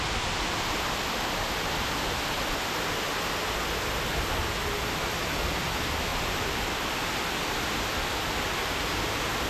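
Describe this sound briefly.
Water-wall fountain: water pouring in a thin curtain off a ledge and splashing into a shallow trough below, a steady, even rush.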